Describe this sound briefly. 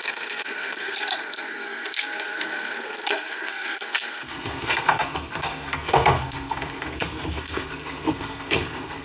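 Irregular clicks and light metallic knocks of copper pipe and fittings being handled and pushed together, over a faint steady hum.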